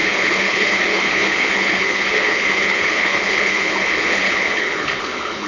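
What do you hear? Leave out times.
Countertop blender motor running steadily with a steady high whine, blending ice cubes with cold coffee, pisco, sugar and egg white into a frothy cocktail.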